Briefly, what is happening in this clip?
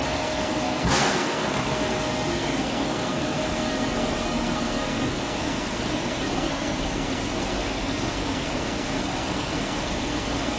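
Doosan DNM400 vertical machining center running, a steady mechanical hum and hiss as its table traverses along the axis.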